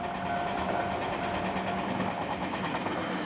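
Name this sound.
train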